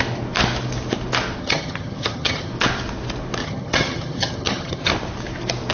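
Tarot deck shuffled by hand: a run of soft, irregular card snaps and slaps, about three or four a second, with one sharper slap about three and a half seconds in.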